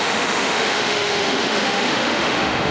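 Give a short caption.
Jet noise of a Boeing 777-300ER's twin GE90-115B turbofans as the airliner passes low overhead on landing approach.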